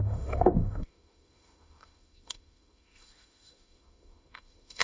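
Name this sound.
fishing boat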